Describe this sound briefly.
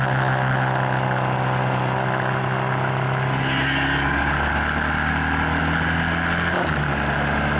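BMW F800GS parallel-twin engine running under way, its note rising and falling as the rider opens and closes the throttle through bends.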